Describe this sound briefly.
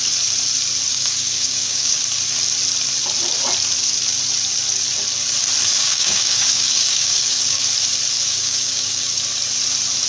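Sliced onions sizzling steadily in hot frying oil in a pan, just after being added.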